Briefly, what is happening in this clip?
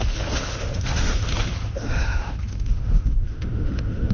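Largemouth bass splashing and thrashing at the surface beside the boat as it is fought in and landed.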